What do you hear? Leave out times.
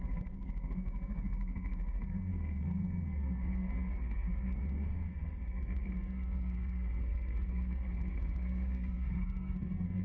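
Motorcycle engine running as the bike rides off and gets up to speed, its pitch rising and falling several times with the throttle and gear changes.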